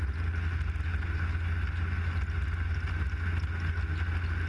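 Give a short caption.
Arctic Cat snowmobile running at a steady cruising speed on a groomed trail, its engine and track making an even, unbroken drone with a strong low hum and a higher whine over it.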